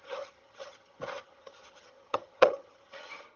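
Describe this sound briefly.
Bread dough kneaded by hand on a floured wooden worktop.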